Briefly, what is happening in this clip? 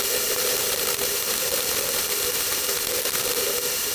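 Tangled metal jewelry chains being picked apart by hand: faint, scattered light clicks and clinks of small links over a steady background hiss.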